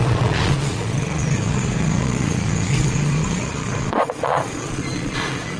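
Street traffic: a motor vehicle engine running, swelling over the first couple of seconds and then easing off. Two or three sharp knocks about four seconds in.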